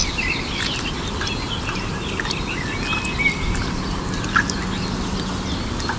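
Small birds chirping and calling, with many short notes scattered throughout, over a low steady rumble.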